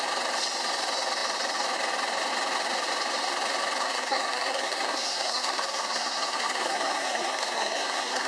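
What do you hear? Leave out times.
Pence Bull Pup steam engine running steadily, its steam shovel swing engine making a fast, continuous mechanical clatter.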